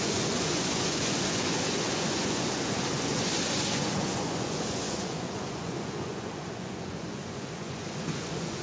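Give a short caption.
Sea surf.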